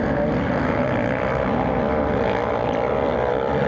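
MX1-class motocross bike engine revving hard, its pitch rising and falling again and again as the throttle is opened and closed through the turns.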